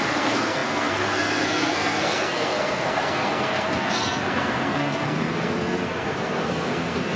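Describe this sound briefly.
Busy urban road traffic.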